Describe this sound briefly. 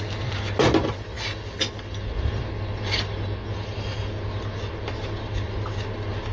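Sparse clicks, knocks and rubbing from hand tools working at a crankshaft pulley and degree wheel.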